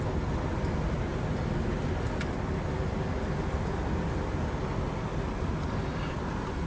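Steady running-vehicle noise with a low hum, and a single sharp click about two seconds in.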